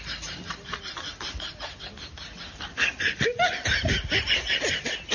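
A man laughing in quick, repeated snickers, louder and denser from about halfway through.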